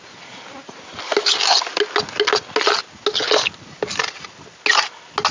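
Hands kneading and knocking up a large mound of damper dough on a flour-dusted metal bench: a run of irregular soft slaps and pats, starting about a second in.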